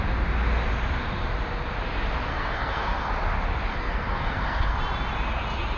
Fuzhou Road, Shanghai - Bells
In the corner, Traffic Sound, Binaural recording, Zoom H6+ Soundman OKM II